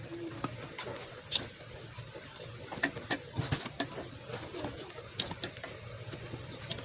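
Scattered light clicks and taps as cloth strips are worked over the nails of a wooden doormat loom, with birds chirping in the background.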